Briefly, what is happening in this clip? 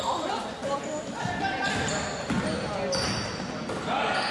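A basketball being dribbled on a hardwood gym floor, with players and spectators calling out in the echoing gym.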